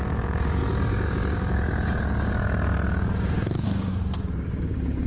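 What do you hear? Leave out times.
Triumph Thruxton's parallel-twin engine running at speed, its revs rising and dropping several times with throttle and gear changes, over steady wind rush.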